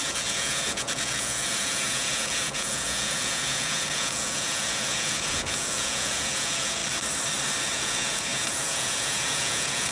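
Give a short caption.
CO2 laser cutter cutting 0.3 mm brass sheet.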